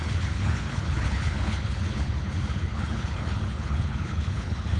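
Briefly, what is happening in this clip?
Freight cars of a slow-moving CSX mixed freight train rolling past on the rails: a steady low rumble with wheel clatter.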